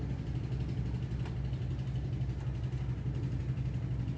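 Single-cylinder diesel engine of a three-wheeled công nông farm truck running steadily with an even, rapid chugging, loaded with sand.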